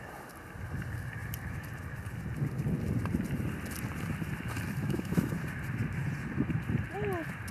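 Soft, irregular footsteps and rustling on frozen, snow-patched grass, starting about half a second in.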